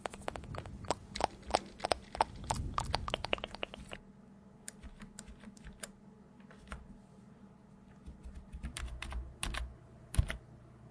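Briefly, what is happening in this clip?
Fingers typing on an RGB-backlit computer keyboard, close up: irregular key clicks and taps with soft low thumps.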